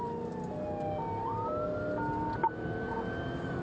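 Police car siren on a slow wail, falling in pitch, then rising about one and a half seconds in and holding, over the engine and road noise of the patrol car at highway speed. Short alternating high and low tones of a second siren sound in the middle, and a single sharp click comes about two-thirds of the way through.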